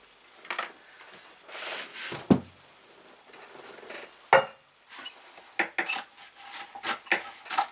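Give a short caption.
Scissors cutting out a sheet of wall covering.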